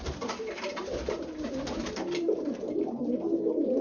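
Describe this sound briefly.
Several domestic pigeons cooing at once, their low wavering calls overlapping throughout.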